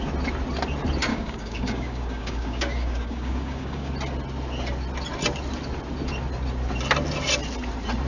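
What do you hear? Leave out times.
Jeep Wrangler TJ driving slowly over a rough rocky dirt trail, heard from inside the cab: a steady low engine rumble under frequent rattles and sharp knocks from the body and suspension working over the rocks.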